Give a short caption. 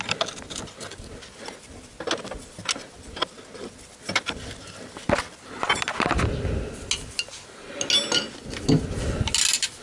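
Ratchet wrench clicking in quick runs as the stabilizer bar bushing bracket bolts are turned, among clinks and knocks of metal tools and parts being handled.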